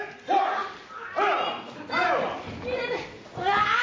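High-pitched voices shouting in short, separate calls, about one a second, each call rising and falling in pitch.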